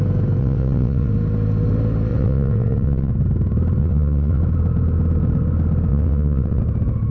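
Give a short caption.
Motorcycle ridden on the road, its engine running steadily under wind and road noise.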